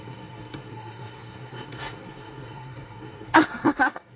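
Steady low hum of the room, then about three and a half seconds in three quick, loud pitched calls in a row.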